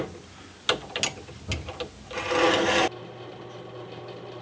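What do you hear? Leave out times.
Clicks and knocks of a drill-press vise being set and tightened.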